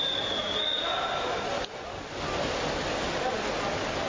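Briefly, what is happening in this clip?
Steady hall noise of an indoor swimming pool.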